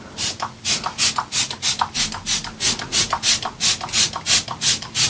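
Rapid spritzes from a MAC pump-spray bottle of setting spray, about five short hissing sprays a second, starting about half a second in.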